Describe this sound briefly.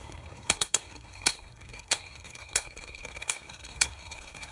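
Two Beyblade Burst spinning tops battling in a plastic stadium.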